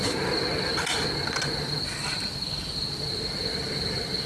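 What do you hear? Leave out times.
A few faint, light clicks and taps from handling a small incense box.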